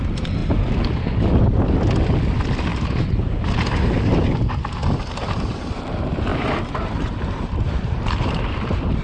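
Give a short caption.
Wind buffeting the microphone of a mountain bike descending a dirt trail, mixed with tyre noise and frequent short knocks and rattles from the bike over the rough ground.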